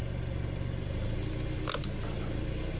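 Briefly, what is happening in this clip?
A car engine idling steadily as the car creeps forward on concrete.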